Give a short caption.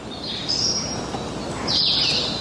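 Birds calling.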